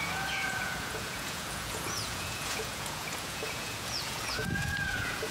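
Birds calling in the background: repeated short arched whistles with a few quick high chirps in between. A low thump comes about four and a half seconds in.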